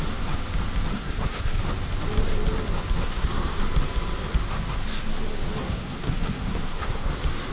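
Pilot E95S fountain pen's medium nib writing on a paper card: quiet scratching of the nib across the paper as the letters are formed, with a couple of light ticks.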